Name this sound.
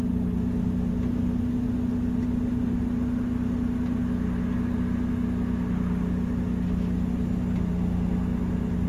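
motor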